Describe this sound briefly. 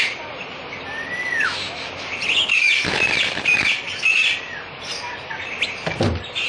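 Birds chirping.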